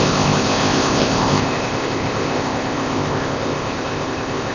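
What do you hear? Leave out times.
Steady rushing noise of cooling water running through a Marconi transmitter's water-cooling circuit, with the transmitter in standby, over a faint steady hum.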